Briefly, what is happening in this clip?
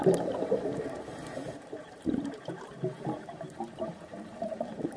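Heard underwater.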